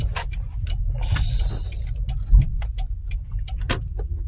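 Car moving slowly, heard from inside the cabin: a steady low rumble with a regular run of quick ticks, about four a second, and one thump about two and a half seconds in.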